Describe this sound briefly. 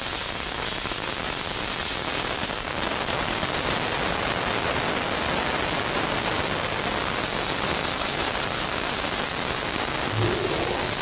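Airbrush spraying paint onto t-shirt fabric: a steady hiss of air and paint.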